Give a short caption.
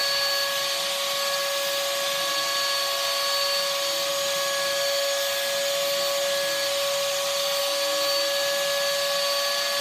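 Compact trim router used as the spindle of a home-built CNC router, running steadily at high speed with an even high-pitched whine and hiss while the gantry carriage moves.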